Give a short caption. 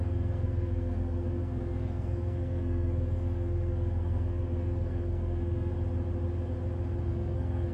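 TransPennine Express Class 185 diesel multiple unit idling at the platform: a steady low diesel rumble with a constant hum over it.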